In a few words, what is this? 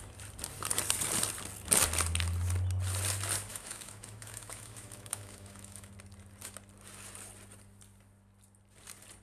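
paper wrapper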